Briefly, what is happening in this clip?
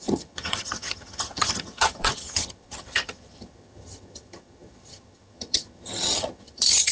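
Hand-crafting sounds from a snap-off utility knife and a steel ruler working paper and clear plastic packaging on a cutting mat: scattered clicks, knocks and scrapes, with a few short crinkling or tearing rasps.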